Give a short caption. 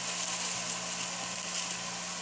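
Raw white rice being poured into an aluminium pot of vegetables frying in oil: a steady frying hiss with the grains spilling in, and a few light clicks.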